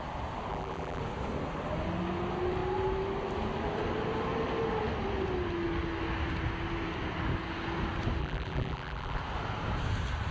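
Steady traffic and road noise, with wet-tyre hiss and wind, heard from a bicycle riding in rain-soaked city traffic. A whine rises and then falls in pitch over about six seconds, starting about two seconds in.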